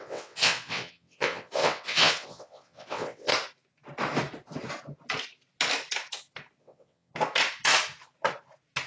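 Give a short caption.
Irregular knocks, taps and scrapes from unpacking a box of Upper Deck The Cup hockey cards: the cardboard outer box is handled and opened, and the metal tin inside is set down on a glass counter and its lid opened.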